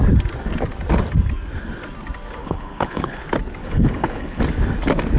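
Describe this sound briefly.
Mountain bike clattering over rough trail: irregular sharp knocks and rattles over a low tyre rumble.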